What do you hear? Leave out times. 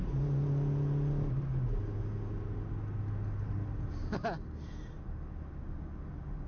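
Honda Civic's 75-horsepower four-cylinder engine running through a broken exhaust, heard from inside the cabin.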